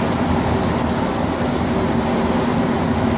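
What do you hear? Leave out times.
Rubber-tyred AZUR metro train running at speed through a tunnel, heard from inside the car: a steady loud rumble with a constant motor hum.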